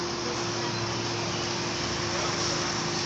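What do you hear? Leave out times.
Steady background noise with a constant hum throughout.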